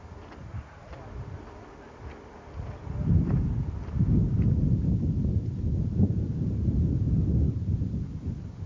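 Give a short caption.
Wind buffeting the camcorder microphone: a loud low rumble that rises and falls in gusts.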